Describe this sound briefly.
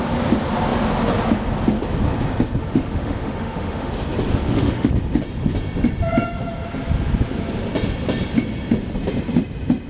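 An electric locomotive and a train of Russian Railways passenger coaches roll slowly past, arriving at a station: a steady rumble with a run of repeated clacks as the wheels cross rail joints.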